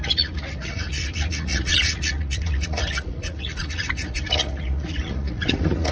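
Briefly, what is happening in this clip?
Budgerigars singing and calling: a continual chatter of short squawks, chirps and warbling notes.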